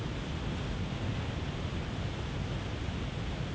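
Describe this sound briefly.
Waterfall: water pouring over a rock ledge, a steady, unbroken rush that does not change.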